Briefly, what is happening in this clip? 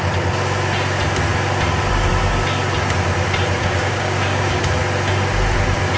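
Steady blower hum of a clean-bench fan, with a few faint clicks of small hard-drive parts being handled.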